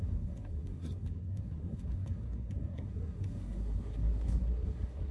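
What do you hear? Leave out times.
Car engine and tyre noise heard from inside the cabin while driving: a steady deep rumble.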